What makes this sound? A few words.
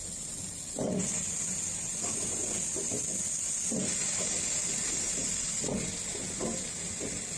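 food in pan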